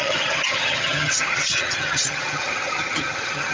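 A few light clicks and taps of a brick and an abrasive rubbing block being handled, over a low steady background hum.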